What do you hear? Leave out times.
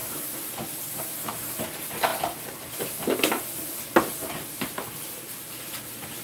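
A spoon scraping and knocking against bowls as thick potato salad is stirred and dressing is scooped in.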